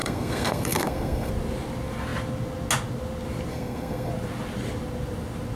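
Rocker wall switches clicking as they are flipped: several in quick succession about half a second in, then single clicks about two and a half seconds in and near the end, over a steady low hum.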